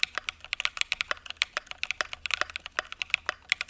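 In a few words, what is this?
mechanical keyboard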